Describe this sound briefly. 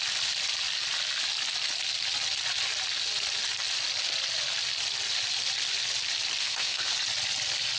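Coiled pieces of snake frying in hot oil in a steel wok: a steady sizzle.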